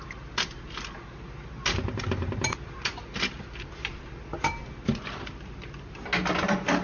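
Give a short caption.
A wooden spoon clinks and scrapes against a glass mug as a thick sauce is stirred, with sharp taps.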